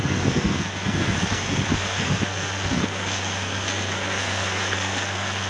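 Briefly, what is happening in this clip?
Wind buffeting the microphone over the rush and splash of open water, with a low steady engine hum underneath.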